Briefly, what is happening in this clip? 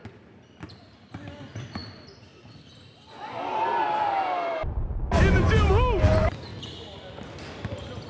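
A basketball dribbled on a hardwood gym floor, sharp bounces amid the chatter and calls of players and onlookers echoing in a large gym.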